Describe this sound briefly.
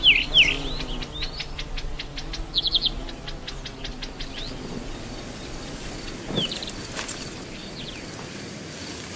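Nature ambience.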